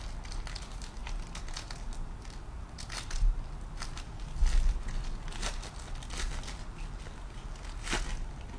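Foil trading-card pack being torn open and crinkled by hand: faint scattered crackles and tearing rustles, with a few louder crinkles.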